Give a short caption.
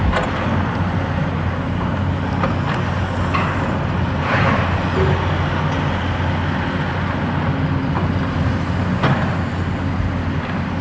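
A hydraulic excavator's diesel engine runs steadily while its demolition grab tears at steel sheeting and blockwork, giving intermittent crunches and clatters of falling debris.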